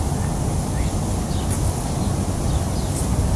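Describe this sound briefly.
Outdoor ambience: a steady high insect hiss with scattered short bird chirps, over a low rumble of wind and movement.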